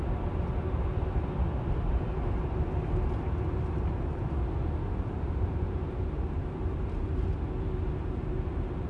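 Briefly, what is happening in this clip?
Steady tyre and road noise heard from inside the cabin of a Tesla electric car moving at speed, with a faint steady hum and no engine sound.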